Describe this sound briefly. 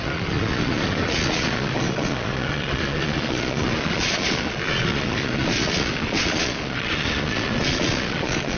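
Long freight train rolling past, its wagon wheels clattering in an irregular clickety-clack over the rail joints.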